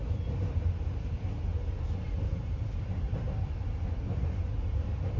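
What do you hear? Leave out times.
Steady low rumble of a moving passenger train heard from inside the carriage, wheels running on the rails, with a faint steady hum.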